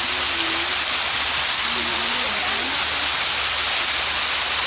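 Fountain water spilling over the rim of a wide basin and splashing into the pool below: a steady rushing splash.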